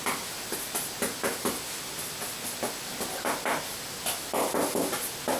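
A 2-inch paint brush tapping and working oil paint on a plastic palette, mixing brown with yellow and white: a series of irregular soft taps and clicks, sparser in the middle and coming in quick clusters in the second half.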